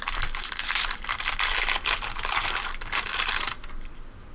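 Foil wrapper of a 2013 Bowman Chrome Jumbo baseball card pack crinkling and tearing as it is pulled open by hand. It is a dense run of crackles that stops about three and a half seconds in.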